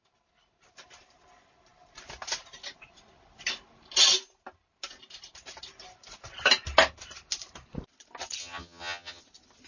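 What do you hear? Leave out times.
Drywall work by hand: irregular clicks, knocks and short scraping sounds, with a few brief louder scrapes.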